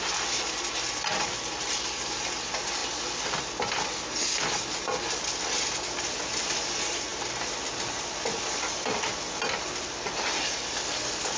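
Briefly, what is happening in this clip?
Asparagus sizzling in a sauté pan as a garlic, soy and broth sauce cooks down to a glaze, with scattered clicks and scrapes of a utensil stirring against the pan.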